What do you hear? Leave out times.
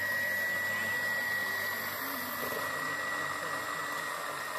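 Radio-controlled CAT model excavator's motor running with a steady high whine as the machine digs and swings.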